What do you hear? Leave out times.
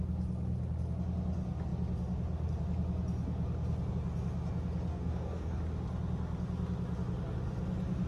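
Marine diesel engine idling aboard a yacht, a steady low rumble that holds at an even pitch throughout.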